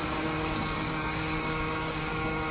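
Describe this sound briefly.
ATV engine running steadily under way.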